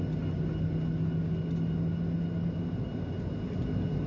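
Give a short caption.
Cabin noise over the wing of a Boeing 737 taxiing, its turbofan engines running at low thrust.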